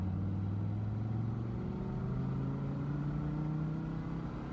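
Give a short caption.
Dodge Viper's V10 engine under hard driving on a track: revs rising and falling in pitch as the car accelerates, shifts and slows through the course.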